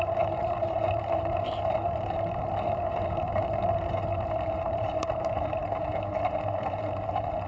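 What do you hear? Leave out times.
Steady droning rush of wind and road noise picked up by a camera on a moving bicycle.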